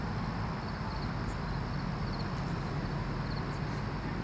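Steady low rumble of distant diesel freight locomotives working upgrade, faint and unchanging.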